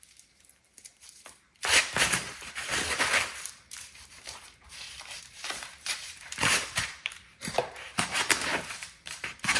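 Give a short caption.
Hands working a seasoning rub into a raw cut of beef: irregular rustling, crinkling and patting handling noises that come in short bursts with quiet gaps between.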